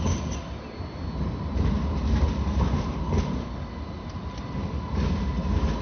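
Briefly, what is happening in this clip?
Alstom Citadis X05 light-rail tram rolling past: a low rumble that swells and eases, with the wheels clicking sharply over the rail crossings several times and a high wheel squeal.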